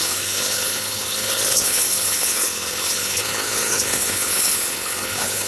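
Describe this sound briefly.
Backpack brushcutter's small petrol engine running at high speed, its pitch dipping and recovering again and again as the blade with its rice-harvesting attachment bites into dry rice stalks. Short high swishes from the stalks being cut.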